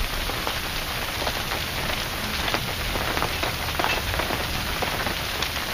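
Rain falling, faint, with a patter of many small scattered drops.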